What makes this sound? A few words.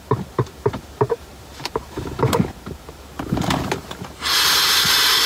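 vaping breath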